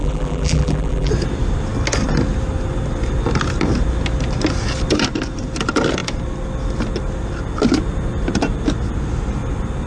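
Scattered sharp clicks and knocks of fishing gear being handled on a plastic pedal kayak, about seven at irregular intervals, over a steady low rumble and a faint steady hum.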